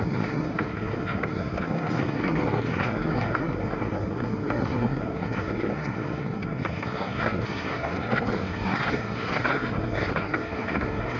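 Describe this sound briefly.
Wind buffeting the microphone over choppy river water lapping against a kayak's bow, with frequent small splashes.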